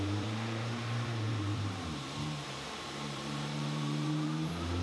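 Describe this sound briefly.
Ford Focus engine running hard on a chassis dyno, its note rising and dropping back several times as it goes up through the gears.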